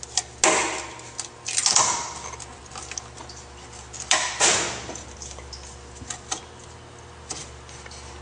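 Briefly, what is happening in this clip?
A handful of sharp metallic clicks and clanks, irregularly spaced and with short ringing tails.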